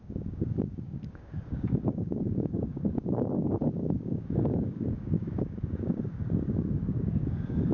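Gusty wind buffeting the camera microphone through its windsock: a continuous low rumble broken by rapid, uneven flutters.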